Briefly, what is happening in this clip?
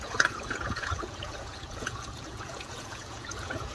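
Wind buffeting the microphone, with small wind-driven ripples lapping and trickling at the water's edge.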